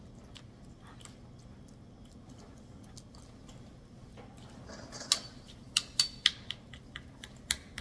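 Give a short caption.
Kitchen utensils and packaging handled while instant oatmeal is made.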